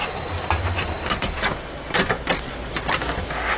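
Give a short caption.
Plastic pry tool working around the edge of an Acer Swift 1 laptop's bottom cover: irregular sharp clicks and snaps, some in quick runs, as the cover's retaining clips let go.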